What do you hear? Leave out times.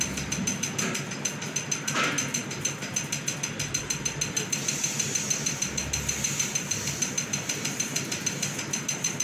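A fast, even pulsing runs throughout.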